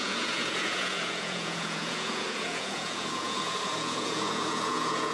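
A loaded Hino dump truck passing close by, its diesel engine and tyres making a steady rushing noise. About three seconds in a steady whine joins and the sound slowly grows as the next heavy truck approaches.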